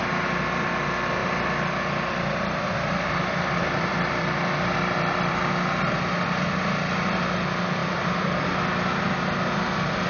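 Pressure washer's engine running steadily under load, with the hiss of water jetting from a rotary flat-surface cleaner onto concrete.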